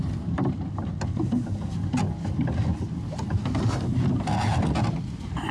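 Low rumble aboard a small fishing boat, with a few sharp knocks and clatters scattered through it.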